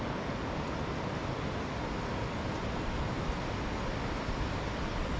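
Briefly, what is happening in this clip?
Steady rain falling on a mountainside with wind, an even hiss that does not let up, with wind buffeting the microphone.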